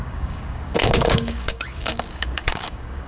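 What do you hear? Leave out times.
A car tyre crushing brittle objects on asphalt, beginning with a ceramic piggy bank: three spells of cracking and shattering.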